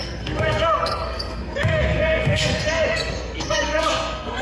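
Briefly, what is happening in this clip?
Basketball being dribbled on a hardwood gym floor: repeated low thumps in a large gym, under a steady run of indistinct voices from players and spectators.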